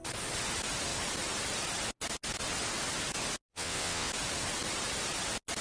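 TV static hiss, a steady even white noise that drops out to silence for a split second several times.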